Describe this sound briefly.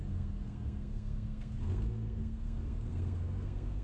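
Renault Mégane 3 RS's 2.0-litre turbocharged four-cylinder running steadily at low revs, heard from inside the stripped, roll-caged cabin as the car creeps along in slow traffic, over a steady low rumble.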